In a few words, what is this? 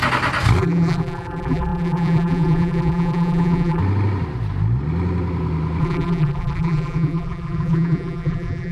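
car engine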